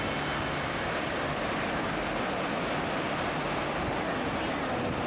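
Sea surf washing in, a steady rushing noise with wind on the microphone.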